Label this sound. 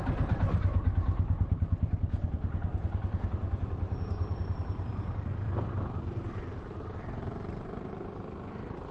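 vehicle engine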